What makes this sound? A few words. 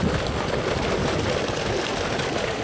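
pouring water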